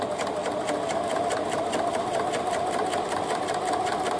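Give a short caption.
Domestic sewing machine stitching through a folded denim hem: the motor hums with a rapid, even ticking from the needle.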